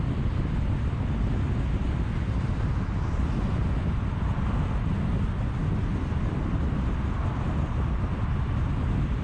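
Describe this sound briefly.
Steady low rumble of wind buffeting the microphone and road noise from a vehicle cruising at about 86 km/h on the highway.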